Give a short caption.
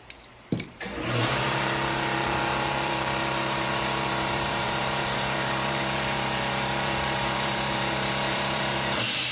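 A hand ratchet clicking in short runs as it snugs down the Dana 30 differential's bearing cap bolts.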